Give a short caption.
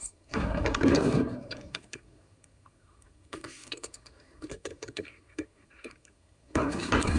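Plastic wrap crinkling in three bursts as a camera dome and its clear plastic housing are unwrapped, with a few light plastic clicks and taps in between.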